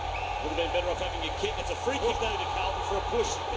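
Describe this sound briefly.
Football broadcast audio: a commentator talking over steady stadium crowd noise, with a constant low hum underneath.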